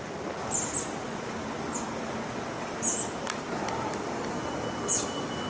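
A small bird gives about five very short, high chirps over a steady background hiss. One sharp click comes a little past halfway, and a faint steady high tone starts near the end.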